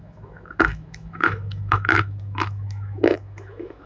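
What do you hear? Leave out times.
A person biting and crunching a hard food close to the microphone, with sharp crunches coming in irregular clusters between quieter chewing.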